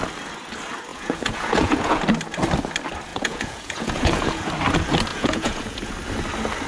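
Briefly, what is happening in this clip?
Mountain bike rolling fast down a rocky trail: tyres grinding over loose stone, with the bike rattling and knocking over bumps.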